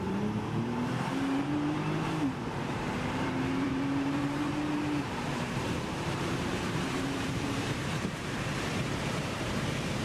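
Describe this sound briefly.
Nissan GT-R R35's twin-turbo V6, heard from inside the cabin. It hums low and steady.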